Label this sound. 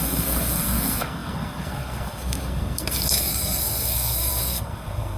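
spray can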